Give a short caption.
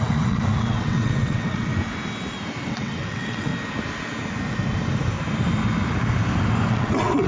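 Electric motor and propeller of a radio-controlled foam P-51D Mustang model plane in flight, a faint whine over a steady low rush that rises and dips in loudness as the plane passes.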